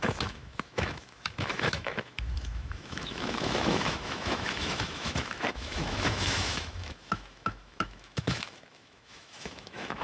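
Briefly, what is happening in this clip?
Sharp clicks and knocks of tent gear being handled.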